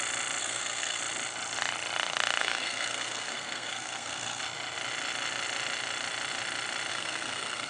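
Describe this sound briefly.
An old Delta scroll saw running and cutting wood with a spiral blade, the blade chattering steadily up and down through a stack of three thin boards. A few brief louder rasps come as the blade bites harder.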